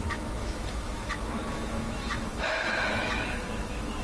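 A clock ticking faintly about once a second, with a sharp breath about three seconds in.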